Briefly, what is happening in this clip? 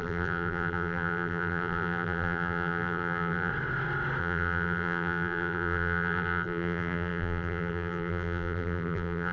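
Ford Crown Victoria race car's V8 running hard under racing load, heard from inside the stripped cabin, its note falling and rising with the throttle through the turns.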